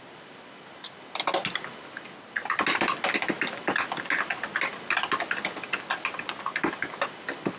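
Typing on a computer keyboard: a few keystrokes about one and a half seconds in, then a brisk, steady run of keystrokes lasting about five seconds.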